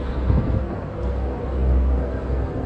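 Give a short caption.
Electric off-road Segway rolling over paved pedestrian street.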